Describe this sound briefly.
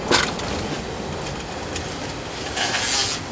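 Car cabin noise while driving slowly: a steady low rumble from the engine and tyres.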